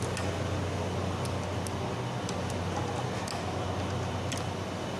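Steady low hum with a few scattered light clicks and taps as the plastic parts and wiring of a hybrid battery pack are handled.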